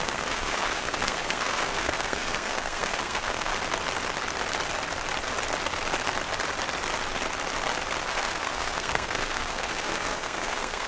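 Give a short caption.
Heavy rain falling steadily, a dense, even patter of drops.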